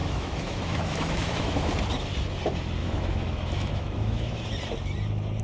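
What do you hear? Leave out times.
Pickup truck with a slide-in camper driving past slowly on snow: engine running with the hiss of tyres on snow. It grows louder as it passes close.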